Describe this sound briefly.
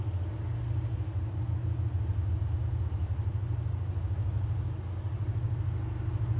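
Diesel locomotive engine running with a steady low drone that grows louder as the train approaches.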